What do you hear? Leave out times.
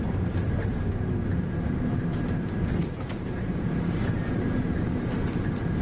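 Scania K310UB bus with its 8.9-litre five-cylinder Scania DC9 diesel and ZF Ecomat automatic running under way: a steady engine drone with road rumble.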